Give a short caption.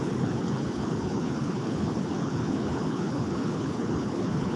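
Steady rush of flowing stream water, a loud even noise with no distinct events.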